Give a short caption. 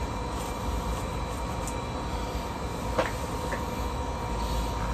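A steady low room hum with a faint whine, over the soft scrape of a paint brush working on canvas.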